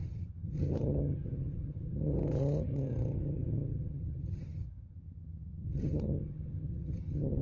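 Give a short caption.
Honda Civic inline-four fitted with an unequal-length header, revved from idle about a dozen times through its exhaust.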